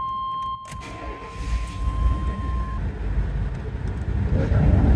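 1994 Chevy K1500 pickup running with a steady low rumble. A steady high beep sounds for under a second at the start, then fades away.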